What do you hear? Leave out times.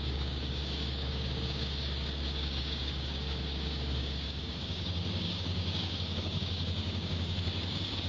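Fishing boat's engine running steadily under way, with water rushing past the hull and wind on the microphone.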